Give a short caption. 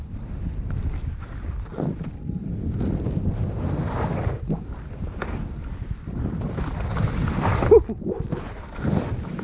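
Skis swishing and scraping through snow in irregular surges from turn to turn, with wind buffeting the microphone in low rumbling gusts.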